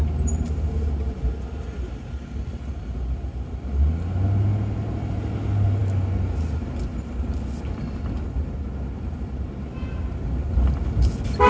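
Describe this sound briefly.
Ford Crown Victoria driving through city traffic, its engine and road rumble heard from inside the cabin.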